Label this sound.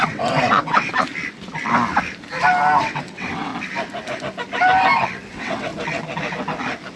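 goose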